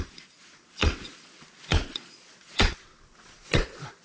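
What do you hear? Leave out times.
Axe chopping the branches off a fallen conifer.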